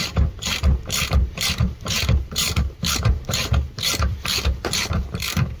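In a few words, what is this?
ratchet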